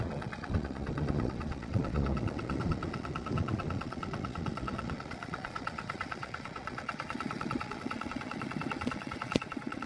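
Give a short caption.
Kubota RT140 Plus single-cylinder diesel engine of a two-wheel walking tractor running steadily under load as it pulls its cage wheels through paddy mud, growing louder as it comes closer.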